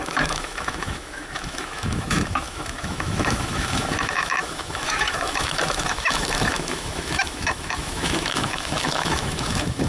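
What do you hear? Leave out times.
Bicycle pushing through tall dry grass and weeds off-road: stems swishing and brushing against the bike, with many sharp clicks and ticks from the bike and the vegetation.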